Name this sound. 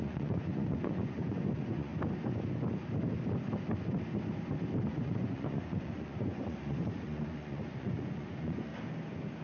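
excavator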